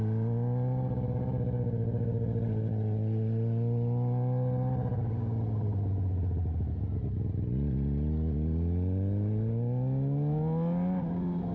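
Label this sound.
motorcycle engine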